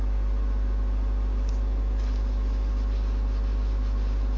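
Steady low electrical hum with faint background hiss, unchanging throughout.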